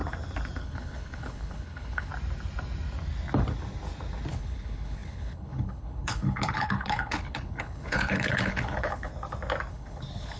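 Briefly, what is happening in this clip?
Ice cubes clinking and crackling in a tall glass as liquid is poured over them, in spells.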